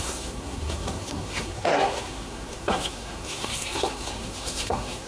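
Pens writing on paper on a tabletop, with a few short knocks against the table; the loudest comes about one and a half seconds in.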